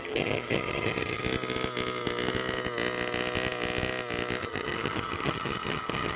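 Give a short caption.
25cc two-stroke petrol engine of a large-scale RC car running after a pull start, with a chainsaw-like sound.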